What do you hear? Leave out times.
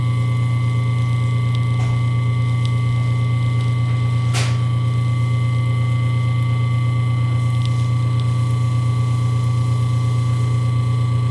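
Antique 'pancake' electric fan motor running with a strong low mains hum.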